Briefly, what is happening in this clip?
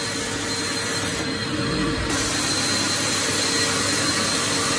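Carpet extraction machine's vacuum motors running with a steady whine, suction hissing through the cleaning wand as it is drawn across the carpet. The sound grows steadily louder.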